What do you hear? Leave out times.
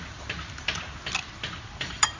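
Metal spoons clinking and scraping on ceramic plates while eating rice: a scatter of light clicks.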